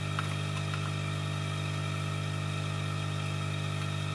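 Steady electrical hum with a low drone and fainter tones stacked above it, unchanging throughout; two faint ticks come about half a second in.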